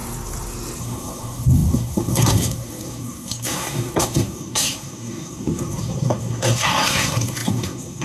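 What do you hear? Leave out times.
Chicken broth simmering in a stainless steel pot, with a ladle stirring and clinking against the pot.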